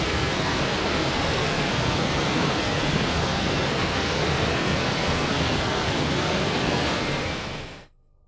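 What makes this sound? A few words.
river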